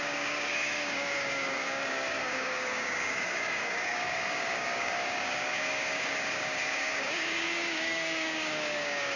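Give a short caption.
Racing sportbike engine running hard.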